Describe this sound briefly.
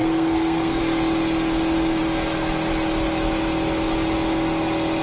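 Pickup truck engine held at high, steady revs during a burnout, its rear tyres spinning in place with a dense hiss.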